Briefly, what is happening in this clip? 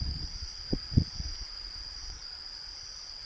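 Night insects trilling in a steady high chorus.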